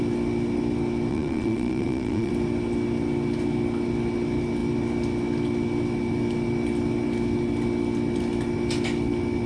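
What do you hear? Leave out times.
A small dog gnawing a chew stick: faint, scattered clicks and wet squishing over a steady hum with a faint high whine.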